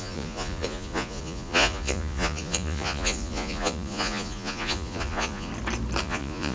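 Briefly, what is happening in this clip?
Close-miked chewing of a mouthful of sushi rolls: a steady run of small, short mouth clicks.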